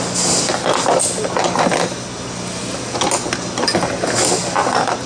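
Metal wire frame of a neon sign clattering and knocking as it is handled and turned on the bench: two spells of rattling clicks, one about half a second in and another past the middle. A steady low hum runs underneath.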